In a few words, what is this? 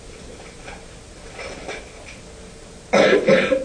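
cough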